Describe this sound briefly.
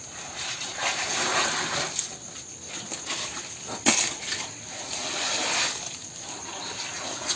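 Hands scraping and scooping wet soil and gravel in irregular strokes, over a steady high hiss.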